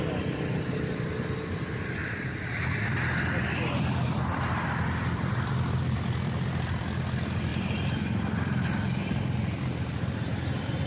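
Steady engine and road noise heard from inside a moving vehicle, a low hum under an even rush. It swells louder from about two seconds in and stays up for a couple of seconds.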